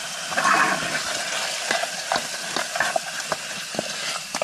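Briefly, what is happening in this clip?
Onion and spice masala sizzling and frying in a pan as it is stirred. The utensil scrapes and knocks sharply against the pan now and then. It is the stage where the spices are cooked into the browned onions.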